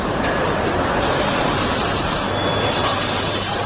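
Car assembly-line machinery noise: a steady mechanical rumble with two bursts of hiss in the latter half.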